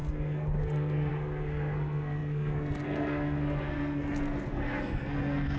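Propeller airplane flying overhead, its engine droning steadily with a low hum and buzzing overtones.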